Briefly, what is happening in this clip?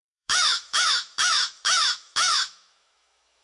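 Crow cawing: runs of about four caws separated by short pauses.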